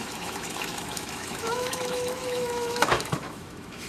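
Cold water running from a refrigerator door dispenser into a glass measuring cup as it fills, with a steady hum for about a second and a half in the middle. The flow stops with a click about three seconds in.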